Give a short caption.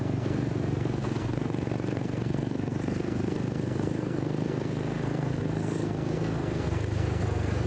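Motor scooter engine running steadily while riding at low speed, heard from the rider's seat.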